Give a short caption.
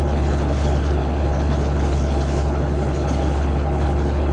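A road vehicle's engine and road noise heard inside the cabin while driving: a loud, steady low hum whose engine note shifts a few times.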